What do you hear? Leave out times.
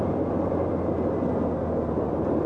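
Motorcycle engine pulling up a climb.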